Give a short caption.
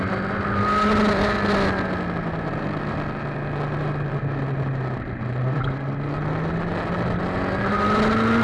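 Sport motorcycle engine heard from on board at track pace.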